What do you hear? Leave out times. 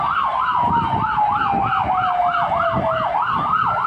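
Fire engine sirens sounding on an emergency run, heard from inside the cab.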